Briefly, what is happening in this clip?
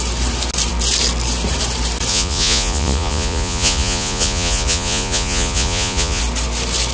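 Kitchen background noise: a steady low hum with scattered small clicks and crinkles throughout.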